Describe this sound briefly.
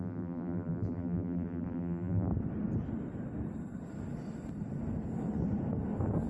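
Sydney Trains Tangara electric train arriving at an underground platform: a rumble builds as it comes through the tunnel.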